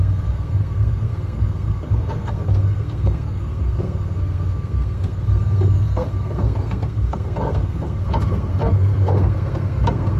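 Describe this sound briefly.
Engine idling steadily with a low rumble.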